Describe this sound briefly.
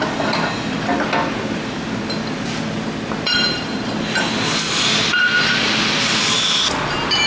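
Metal hardware and hand tools clinking and tapping against a truck's steel frame.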